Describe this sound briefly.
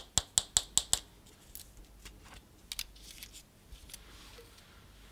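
A thin plastic packet of glitter and beads crinkling loudly as it is handled and torn open over a glass bowl. Earlier there is a short quick run of sharp clicks.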